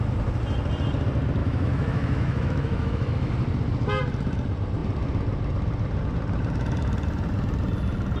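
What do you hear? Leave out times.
Motorcycle engine running at low speed with a steady low rapid pulsing, among traffic, with several short vehicle horn toots.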